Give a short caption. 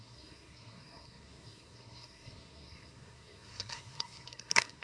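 Rustling and scuffing on dry leaf litter with scattered sharp clicks as someone gets up and moves about.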